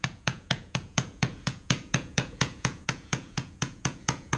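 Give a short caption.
Rubber mallet tapping a rubber T-molding transition strip down into its track, working along it from one end.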